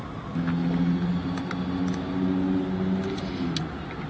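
A car engine running with a steady, even-pitched drone for about three seconds, heard from inside the car.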